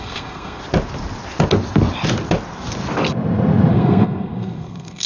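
Several sharp knocks and thumps of a person clambering over a painted metal wall, then a low rumbling swell that builds about two and a half seconds in and fades away, with one last click near the end.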